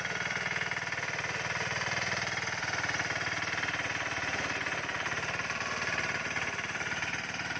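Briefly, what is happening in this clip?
Small engine of a homemade all-terrain vehicle running steadily as it drives through dense grass and brush.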